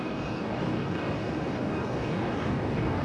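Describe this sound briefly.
Onboard recording of a home-made RC SU-27 model plane in flight: loud, steady wind rush over the microphone with the whine of its small electric motor.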